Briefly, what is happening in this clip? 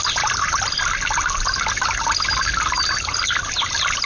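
Water trickling steadily.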